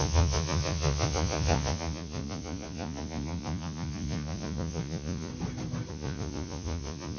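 Car engine just started, running fast and loud at first, then settling to a steady, quieter idle about two seconds in.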